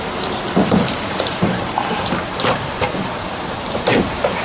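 A few light clicks and knocks, about four, spaced irregularly: handling noise as the RV's power cord is plugged into the Cybertruck's outlet.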